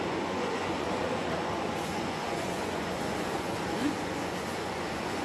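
Hydraulic test rig running steadily while a hydraulic ram is pressure-tested through its hose, a continuous even machine noise.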